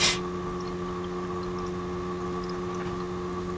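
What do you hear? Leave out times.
Steady, faint motor hum from a home-made laptop water-cooling rig running under a CPU stress test.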